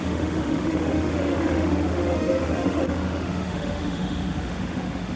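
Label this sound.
traffic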